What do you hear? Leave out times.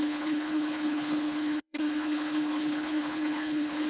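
Countertop blender running steadily at high speed, blending a poured-in liquid mixture.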